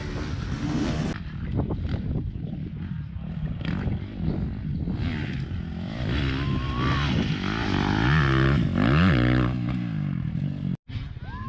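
Dirt bike engines revving on a race course, their pitch rising and falling as the bikes accelerate past, with a spectator's held shout near the end.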